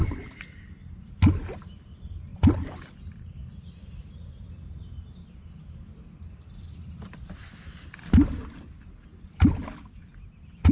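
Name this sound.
catfish clonk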